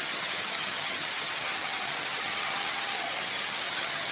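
Heavy downpour: rain pouring down in a steady, dense hiss.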